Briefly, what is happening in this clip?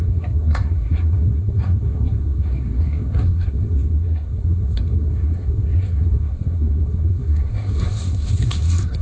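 Clear cellophane sweet wrappers crinkling and crackling as they are handled and pulled open, in bursts.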